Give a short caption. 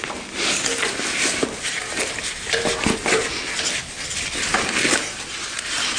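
Metal hand tools clicking, tapping and scraping against a 5 hp Briggs & Stratton engine as its carburetor is unbolted: a busy run of small metallic clicks and scrapes.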